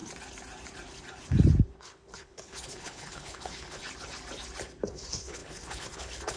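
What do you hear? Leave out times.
Wire whisk beating flour and eggs into cake batter in a stainless steel bowl: a rapid run of light clicks and scrapes as the wires hit the metal.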